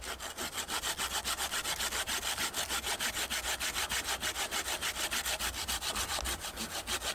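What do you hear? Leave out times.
Folding pruning saw cutting across a wooden pole in steady back-and-forth strokes.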